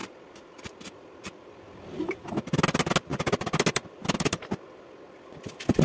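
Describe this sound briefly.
Stick arc welding on a wheelbarrow's steel frame with a small inverter welder: the arc crackles and spits in short spells of sharp clicks.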